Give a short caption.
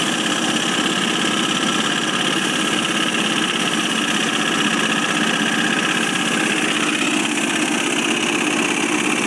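A small engine running steadily at an even speed, without a break.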